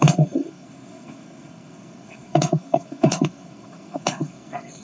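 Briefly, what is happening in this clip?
Sharp clicks of a computer mouse, in about six clusters, several as quick double clicks.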